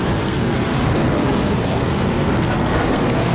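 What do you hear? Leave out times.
Motorboat running at speed: a loud, steady engine drone mixed with the rush of water along the hull.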